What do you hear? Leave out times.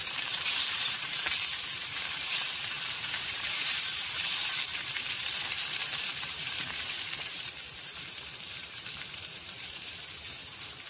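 Food sizzling in a pan over a crackling wood fire, with scattered sharp pops from the burning wood.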